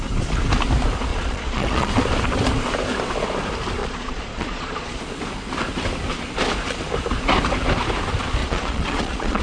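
Yeti SB150 full-suspension mountain bike riding a rough singletrack trail: tyres on dirt, with the frame, chain and mount knocking and rattling over roots and rocks above a steady low rumble.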